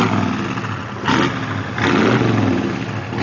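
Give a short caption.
1964 Ford F100 resto-rod pickup's engine running and being revved over and over.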